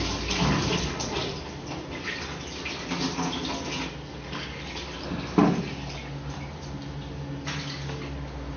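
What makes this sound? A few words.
water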